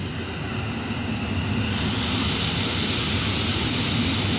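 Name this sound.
electric train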